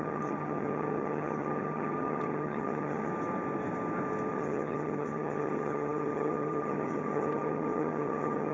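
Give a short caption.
Cabin noise of an Airbus A320 on final approach with flaps extended: a steady rush of engine and airflow noise with a steady low hum and a fainter, higher whine held on top.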